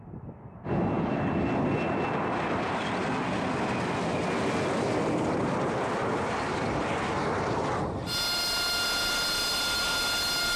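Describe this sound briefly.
AV-8B Harrier II's Rolls-Royce Pegasus turbofan.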